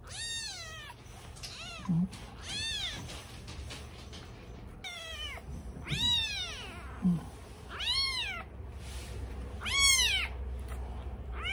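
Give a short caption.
A three-week-old kitten mewing over and over.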